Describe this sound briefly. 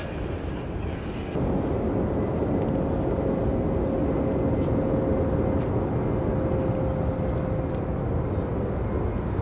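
Departing jet airliner's engines running, a steady rushing drone with a faint steady whine.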